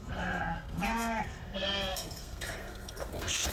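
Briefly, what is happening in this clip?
A flock of Lacaune sheep bleating.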